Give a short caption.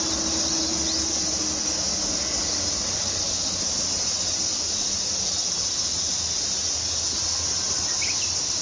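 Steady chorus of summer insects, a continuous high-pitched buzzing drone, with a low steady hum underneath.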